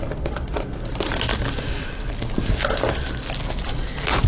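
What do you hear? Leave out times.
Clear plastic shrink wrap being slit, torn and peeled off sealed trading-card boxes and crumpled in the hands: an irregular run of crinkling and sharp crackles.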